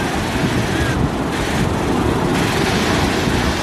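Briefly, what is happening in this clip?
Steady wash of breaking surf mixed with the babble of a crowd of bathers.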